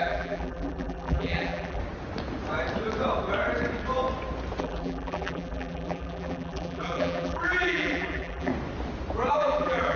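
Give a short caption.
Voices calling out across a gymnasium, with soft thuds of soccer balls being dribbled and feet on the hardwood floor underneath.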